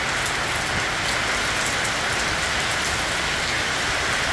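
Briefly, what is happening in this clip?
Steady heavy summer rain falling, an even hiss.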